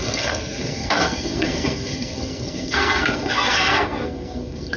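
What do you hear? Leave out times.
Hot water poured from an aluminium kettle into a pot of sautéed onion and simmering.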